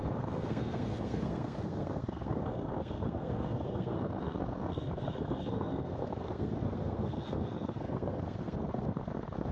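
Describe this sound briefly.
Steady road noise from riding in a moving vehicle: the engine running and air rushing over the microphone.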